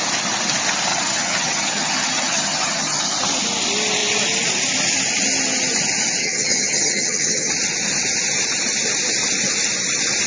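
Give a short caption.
Irrigation water gushing out of a pump's outlet pipe into a dug pit.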